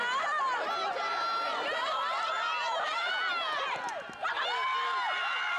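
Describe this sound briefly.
Soccer crowd cheering and shouting, with many long yells over one another, as a goal is scored. The cheering drops out briefly at a few edits.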